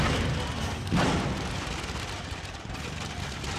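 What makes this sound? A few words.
fireworks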